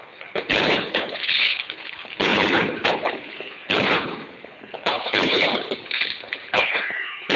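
Aerial fireworks exploding: a run of loud bangs, one every second or two, with crackling in between.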